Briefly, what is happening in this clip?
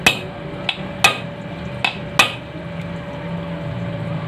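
Hammer blows on a motorcycle camshaft part clamped in a steel bench vise: about twenty sharp metal-on-metal strikes at an uneven pace, knocking loose a part that is hard to remove.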